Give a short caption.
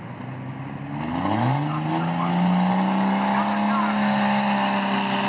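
Diesel pickup trucks in a 3.0 diesel truck-pulling class.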